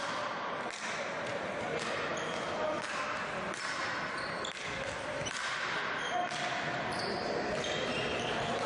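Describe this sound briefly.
Indoor hockey play in a large, echoing sports hall: repeated sharp clacks of sticks striking the ball and the ball knocking on the floor and side boards, scattered unevenly, with voices calling out.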